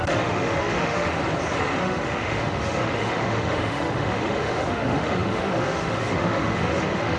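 Rocky Mountain Construction roller coaster train running along its steel track, giving a steady, unbroken noise.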